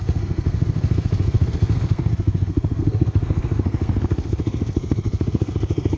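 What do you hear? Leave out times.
Honda dirt bike's single-cylinder engine idling steadily close to the microphone, a fast even run of firing pulses.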